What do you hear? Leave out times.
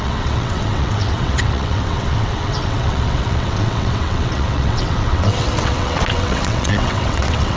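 Steady low machinery hum with a faint constant whine, and a few light clicks now and then.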